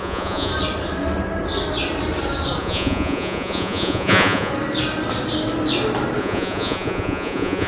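Small birds chirping over and over, short falling chirps several a second. A single sharp knock about four seconds in.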